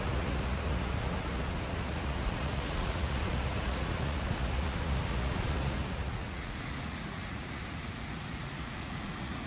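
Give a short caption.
Ocean surf breaking on a rocky shore.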